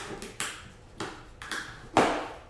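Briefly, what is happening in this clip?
New bolts and hardware being handled in a parts box.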